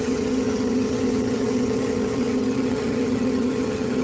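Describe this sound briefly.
Floating water pump's small petrol engine running steadily at high speed, a constant pitched hum.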